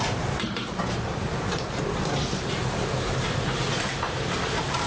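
Busy kitchen noise: a steady low rumble with scattered light clicks and knocks of metal utensils and cookware.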